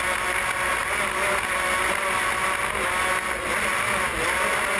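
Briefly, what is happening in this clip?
Offshore racing powerboat's engines running flat out at high speed, a loud steady drone whose pitch wavers slightly, over the rush of wind and water spray.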